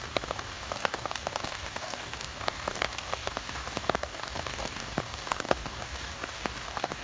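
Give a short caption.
Heavy rain pattering on a tarp shelter overhead: a dense, steady patter of sharp, close drops.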